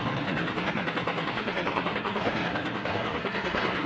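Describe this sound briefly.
Sustained machine-gun fire from a belt-fed Maxim machine gun: rapid shots running together in one long unbroken burst.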